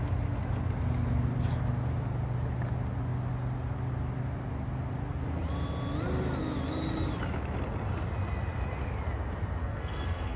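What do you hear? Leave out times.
Electric ducted fan of a model jet running at low throttle as it taxis, a thin high whine over a heavy low rumble.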